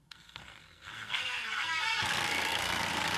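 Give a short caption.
Cordless impact driver driving a lag bolt through a barn-door strap hinge.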